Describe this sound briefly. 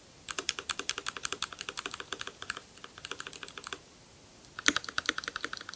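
Keychron K6 mechanical keyboard typing, with linear Gateron Ink Black V2 switches that are lubed and filmed, PBT keycaps and a foam mod inside the case, for a deep, muted click on each keystroke. The keys go in fast runs broken by short pauses, and there are stretches of quick, evenly repeated presses on the spacebar.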